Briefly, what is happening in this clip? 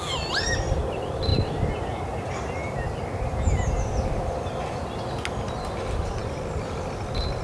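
Small birds calling.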